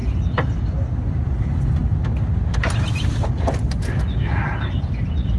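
A low, steady background rumble with a few faint, sharp clicks of small parts being handled under the hood.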